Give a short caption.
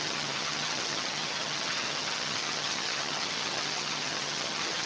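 Water of a small rocky stream cascading over boulders and rock slabs, a steady, even rush.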